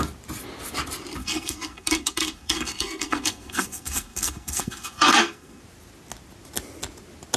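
Small brush scrubbing a metal car boot lock barrel in quick scratchy strokes, working off paint overspray. A louder scrape comes a little after five seconds in, followed by a few faint clicks as the lock is handled.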